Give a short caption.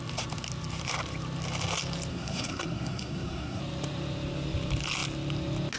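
A knife cutting and scraping into a pomegranate.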